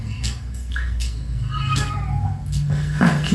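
Soft rustles and light taps of thin Bible pages being leafed through. About halfway through a brief faint pitched call is heard, and near the end a low murmur.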